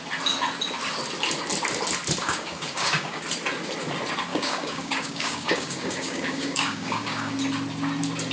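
Boston terriers eating from food bowls: faint, scattered crunching, licking and clicks of the bowls, with a faint low drone in the last couple of seconds.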